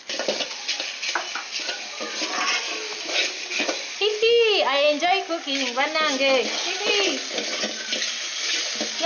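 Chunks of beef sizzling in an aluminium pot as a wooden spoon stirs them, with repeated short squeaks from about halfway in as the spoon scrapes the pot.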